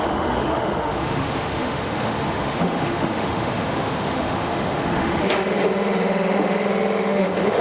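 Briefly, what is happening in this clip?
Small fishing boats' engines running steadily under way, with water noise around them; the engine tone changes abruptly several times.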